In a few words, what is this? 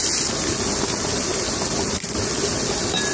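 frying food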